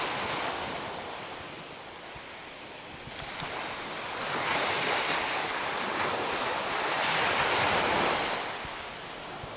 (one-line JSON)
{"title": "Agiofaraggo Canyon Footpath, Festos, Greece - Waves on pebbles in Agiofarago", "date": "2017-08-16 22:49:00", "description": "The interaction of the water with the pebbles has been captured in this recording.", "latitude": "34.93", "longitude": "24.78", "altitude": "12", "timezone": "Europe/Athens"}